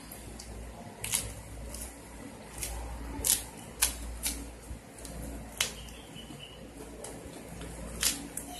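Close-up eating sounds: chewing and lip smacks heard as scattered short, sharp clicks, over a low steady hum.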